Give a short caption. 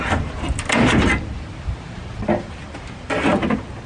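Hand snips cutting through the sheet-metal outer skin of a Toyota 86's rear wheel arch: a few separate cuts with the metal scraping and bending.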